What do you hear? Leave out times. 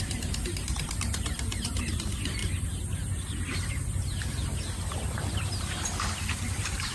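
Outdoor ambience of small birds chirping again and again over a low steady rumble.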